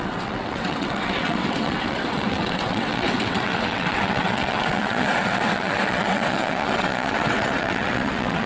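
Model railway train, a model Class 37 diesel locomotive hauling model snowploughs, running along the track: the hum of the motor and the wheels on the rails grow louder as it passes closest about halfway through, then fade.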